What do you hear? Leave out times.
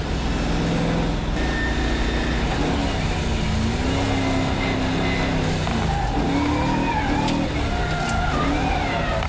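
Nissan S13 drift car's engine heard from inside the cabin, revving up and down repeatedly as the car accelerates and shifts.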